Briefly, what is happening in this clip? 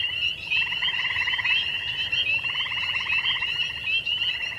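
Spring peepers and western chorus frogs calling in a dense chorus.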